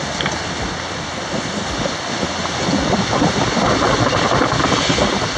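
Sea water rushing and splashing along the bow of a sailing yacht under way, with wind on the microphone. The splashing grows louder about two and a half seconds in.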